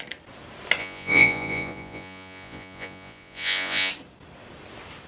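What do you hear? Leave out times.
Chopped celery being scraped across a plastic cutting mat and swept into a slow cooker's crock: several short scrapes.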